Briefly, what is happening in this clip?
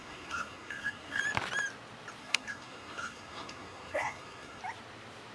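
Miniature American Eskimo puppies whimpering and whining in many short, high-pitched cries, some rising or falling in pitch. A few sharp knocks come in among them.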